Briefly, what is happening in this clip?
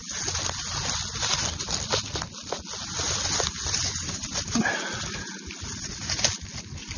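Dry leaf litter and dead bracken rustling and crackling as a hand moves through it close to the microphone, in uneven stretches with short pauses.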